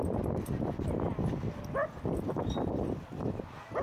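Dogs playing, with a short bark about one and a half seconds in and another near the end, over scuffling noise.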